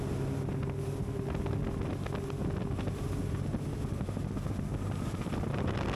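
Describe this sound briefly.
Bass boat's outboard motor running at speed, with wind buffeting the microphone and the hull knocking on wind-blown chop.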